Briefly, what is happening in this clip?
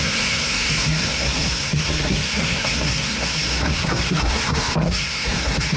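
Steady rushing hiss of water flowing through a lake's outflow structure.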